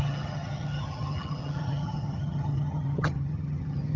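A Honda Pioneer side-by-side's engine running, heard faintly as a steady low rumble, with a single sharp click about three seconds in.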